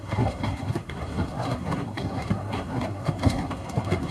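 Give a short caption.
Miele W2241 front-loading washing machine tumbling laundry and water in its drum during the wash phase.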